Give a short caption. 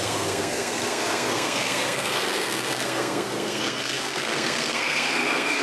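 A field of street stock race cars running on an oval track, several V8 engines overlapping, their pitch rising and falling as the cars accelerate and ease off.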